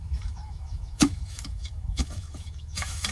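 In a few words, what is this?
digging tool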